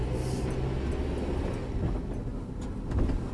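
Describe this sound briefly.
Car engine and road noise heard from inside a moving car.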